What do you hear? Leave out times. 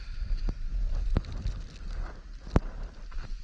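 Wind buffeting the microphone: a low rumble that rises and falls unevenly. Three sharp clicks cut through it.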